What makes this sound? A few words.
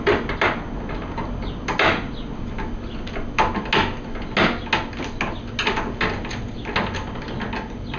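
handling noise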